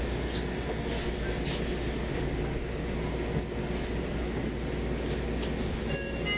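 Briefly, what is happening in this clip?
Interior running noise of a Yokohama Municipal Subway 3000S-series train: a steady rumble of wheels on track.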